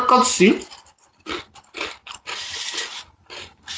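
A man's voice speaking briefly in a small room, cut off within the first second. Then a quiet stretch with a few faint, soft clicks and rustles.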